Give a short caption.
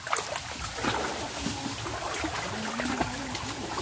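River water running, with small splashes and knocks scattered through it.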